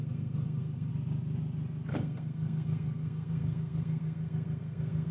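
Race-prepared Toyota Camry's engine idling steadily. A single click about one and a half seconds in and a sharper knock near the end cut through the idle.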